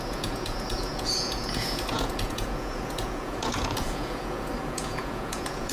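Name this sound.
keyboard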